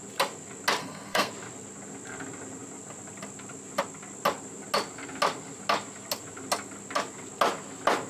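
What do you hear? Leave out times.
Hammer blows in two runs: about four strikes.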